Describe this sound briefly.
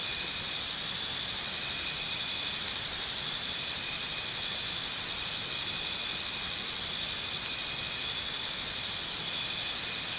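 Chorus of insects calling.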